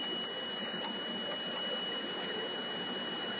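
Three light clicks about two-thirds of a second apart: keys being pressed on the front panel of a vibratory stress relief controller while its speed is set. Under them runs a steady hiss with faint high steady tones.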